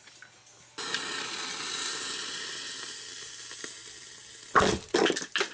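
Xplode 'Glückspilz' table firework: its fuse burns with a steady hiss of sparks for about four seconds, then the firework goes off with a sharp pop about four and a half seconds in, followed by a few lighter knocks and rattles.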